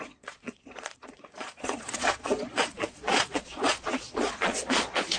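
A person chewing a mouthful of food close to the microphone, with rapid clicky mouth sounds that are faint at first and much busier from about one and a half seconds in.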